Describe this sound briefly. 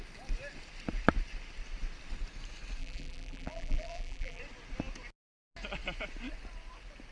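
Fast-flowing floodwater rushing past a fallen tree, with a steady low rumble.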